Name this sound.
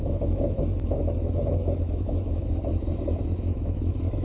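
motorcycle engine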